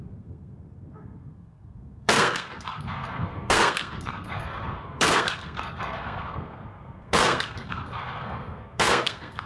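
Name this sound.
pistol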